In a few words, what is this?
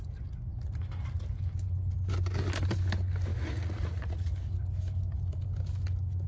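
chicken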